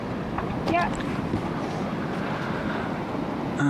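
A sailboat's auxiliary engine running steadily in reverse, backing down on the anchor so it digs in and the chain pulls taut. A short click about one and a half seconds in.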